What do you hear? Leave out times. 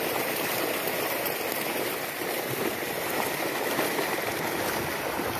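Steady churning and splashing water as a crowded catch of milkfish thrashes in the shallows against a seine net.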